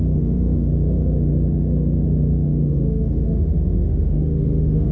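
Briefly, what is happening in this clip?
Side-by-side UTV engine running as it crawls along a rough trail, heard from inside the cab.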